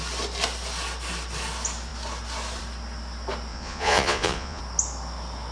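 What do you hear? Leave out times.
A paintbrush rubbing boiled linseed oil thinned with mineral spirits into the dry wood of a carpenter's tool-box till, a steady scratchy swishing. Small knocks and taps of wood and jar come now and then.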